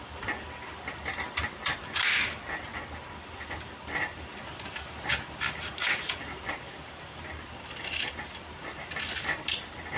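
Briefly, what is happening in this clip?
Kitchen knife peeling and cutting vegetables on a plastic cutting board: soft scraping and small clicks.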